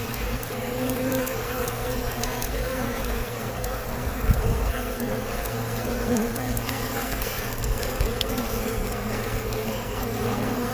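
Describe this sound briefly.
Flying insects buzzing close by, their wavering drone rising and falling in pitch throughout.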